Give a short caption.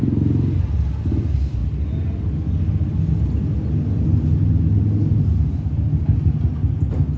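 A motor vehicle engine running with a low, steady rumble.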